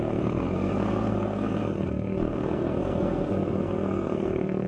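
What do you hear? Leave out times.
Sport quad (ATV) engine running under throttle while riding across sand, its pitch rising and falling with the throttle.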